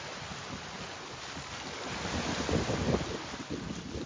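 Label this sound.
waves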